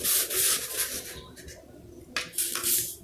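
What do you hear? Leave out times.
A sheet of sketchbook paper being folded in half and creased by hand.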